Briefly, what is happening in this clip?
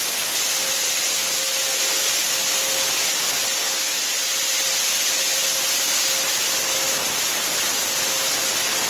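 Electric cold fogger running continuously, its blower motor giving a steady rushing hiss with a constant whine as it sprays disinfectant mist.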